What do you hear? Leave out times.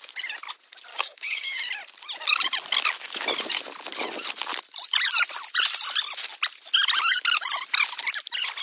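Irregular rustling and crackling of dry leaves and twigs, with small clicks and snaps coming in dense, uneven clusters.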